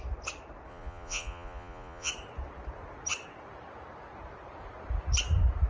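Six short, high-pitched chirps at uneven intervals of about a second, from a small wild creature calling in the forest. Near the end a low rumble on the microphone comes in.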